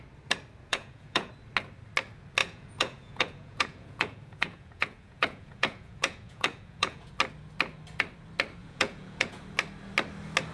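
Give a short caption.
Wooden pestle pounding fruit, chilli and spices in a wooden mortar.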